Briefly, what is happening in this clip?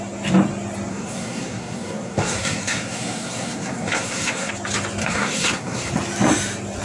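Screwdriver tips prying and scraping in the plastic paper-feed path of a Canon inkjet printer, giving scattered light clicks and knocks over a steady low hum.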